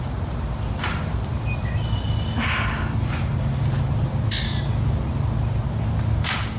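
Steady high-pitched insect trill, crickets, over a low steady hum, with three short taps and a brief hiss as someone moves on an exercise mat.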